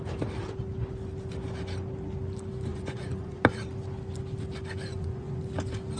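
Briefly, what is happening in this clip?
A wide hand-forged knife slicing through grilled skirt steak on an end-grain wooden cutting board.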